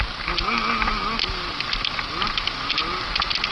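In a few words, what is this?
bicycle rattle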